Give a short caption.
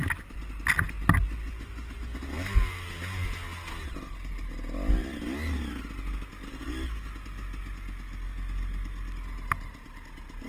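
A small off-road vehicle's engine running along a rough dirt trail, its pitch rising and falling as the throttle opens and closes. Sharp knocks and rattles come from the machine jolting over bumps.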